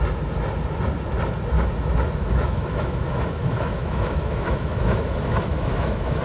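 Paddle steamer Uri's side paddle wheels churning the water with a steady beat, about two a second, as the steamer comes in to the dock. There is a low rumble of wind on the microphone.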